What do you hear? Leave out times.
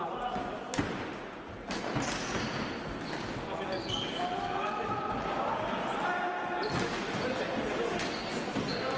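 Floorball game in a reverberant sports hall: players shouting to each other amid frequent sharp clacks of sticks and the plastic ball, with brief high squeaks of shoes on the wooden floor.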